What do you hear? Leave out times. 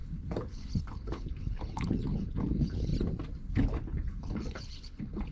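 Water splashing and sloshing with a steady wind rumble on the microphone, broken by scattered small clicks and knocks.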